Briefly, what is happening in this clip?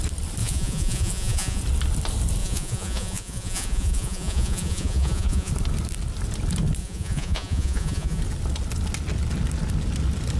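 Fireplace crackling: irregular sharp pops and snaps from burning wood over a steady low rumble.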